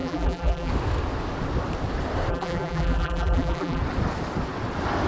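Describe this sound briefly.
Ocean surf breaking and washing over a rock ledge, with wind buffeting the microphone.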